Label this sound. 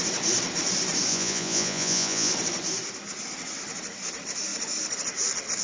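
small motor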